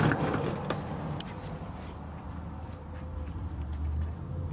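Hand fumbling at the radiator drain plug under the car: a brief rustling scrape, then a few small clicks and taps over a low steady rumble that grows toward the end.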